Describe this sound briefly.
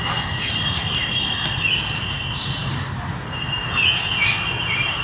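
Birds calling faintly: a few drawn-out whistled notes.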